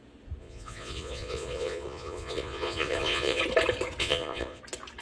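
Evaporated milk poured from a can into a glass blender jar onto raw eggs, a steady gurgling splash that starts about half a second in and tapers off near the end.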